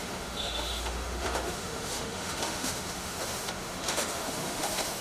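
Konica Minolta bizhub 367 monochrome laser photocopier running with a steady whir, with a few short clicks.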